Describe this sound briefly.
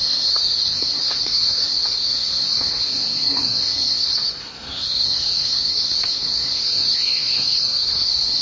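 A forest insect calling in a high, shrill buzz.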